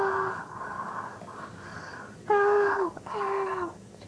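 A young person's voice giving three drawn-out wailing cries, each held on one pitch and sagging at the end; the first comes at once, the other two close together about two and a half seconds in.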